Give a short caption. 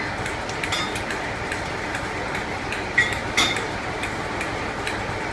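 Steady rumble and hiss of a steam-hauled train close by the coupling between Flying Scotsman's tender and the first coach.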